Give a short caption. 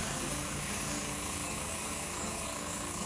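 Central Pneumatic airbrush spraying leather dye: a steady, even hiss of compressed air and atomised dye.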